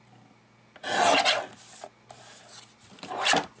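Fiskars paper trimmer cutting card: a rasping scrape of the blade through the paper about a second in, lasting about half a second. A softer rustle follows, then a sharp knock near the end.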